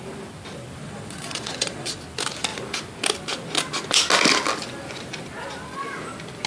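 Scissors snipping through a microSD card's cardboard-and-plastic blister packaging: a run of sharp cuts and crunches starting after about a second, loudest around four seconds in, then dying away.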